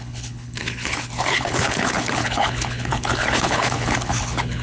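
A small white cardboard box being opened by hand: its flaps and the packaging inside rustle and crinkle in a quick run of soft scrapes and clicks.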